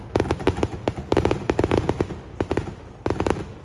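Aerial fireworks bursting overhead, with clusters of rapid crackling pops coming in several waves over a low rumble.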